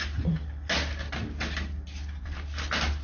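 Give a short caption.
Plastic paper cassette of a Canon TS5120 printer being slid back into the printer: a series of plastic clicks and knocks.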